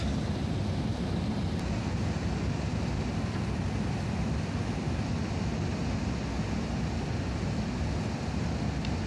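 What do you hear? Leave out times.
Airbus A380 cabin noise during the descent to land: a steady low drone of the engines and the airflow past the fuselage, heard from inside at a window seat.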